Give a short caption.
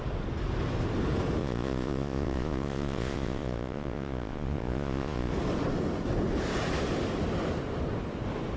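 Heavy surf breaking and washing over the rocks of a jetty, with two louder surges as waves crash, and wind buffeting the microphone.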